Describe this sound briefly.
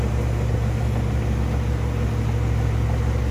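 Heavy diesel dump truck engines running with a steady deep drone.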